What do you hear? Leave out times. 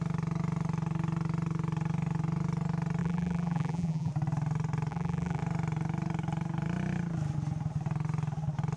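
Small motorcycle engine running under way on a muddy trail.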